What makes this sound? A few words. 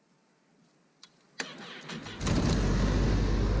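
snowmobile engine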